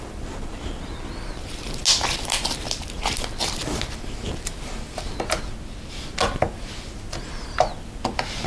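Slime being kneaded and stretched by hand, giving irregular sticky clicks and crackles; the loudest snap comes a little under two seconds in.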